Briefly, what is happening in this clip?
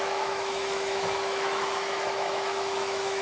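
Numatic Henry Wash wash-vacuum running steadily as its wand sprays and sucks.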